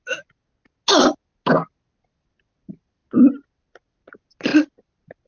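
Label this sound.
cough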